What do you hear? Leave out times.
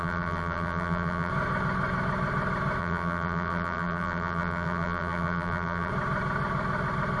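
Forest machine's diesel engine running steadily at idle, heard from inside the cab.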